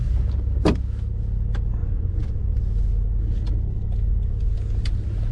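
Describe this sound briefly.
Cabin sound of a 1989 Citroën XM on the move: a steady low engine and road rumble.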